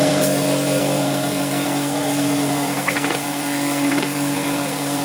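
Steady workshop machine hum, a motor running at an even speed, with a few faint clicks.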